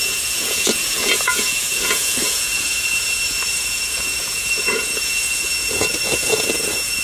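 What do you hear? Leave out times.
Whole king crab sizzling in a hot wok, with a steady hiss and scattered knocks and clacks of the hard shell and legs against the pan as they are pressed and shifted.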